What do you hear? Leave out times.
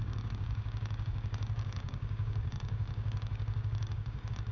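Motorcycle engine running steadily at a constant, low engine speed while riding, with gravel crackling and clattering under the tyres.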